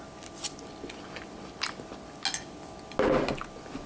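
A person chewing a mouthful of scrambled eggs, spinach and sausage close to the microphone: soft, sparse mouth clicks and smacks, with one louder thump a little after two and a half seconds in.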